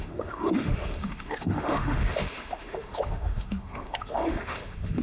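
Irregular water splashes and drips with scattered knocks and rustles, from a just-landed fish being handled at a kayak.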